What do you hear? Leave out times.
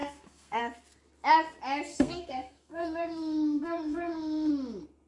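A young child's voice in short, unclear syllables.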